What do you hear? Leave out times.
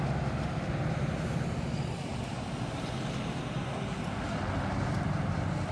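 A heavy truck's diesel engine running as the tractor unit turns through a junction and drives off: a steady low drone that swells and eases as it passes.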